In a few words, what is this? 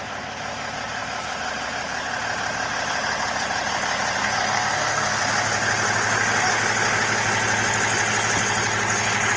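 truck engine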